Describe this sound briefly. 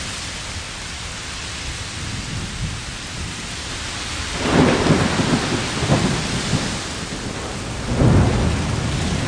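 Thunder rumbling over steady rain.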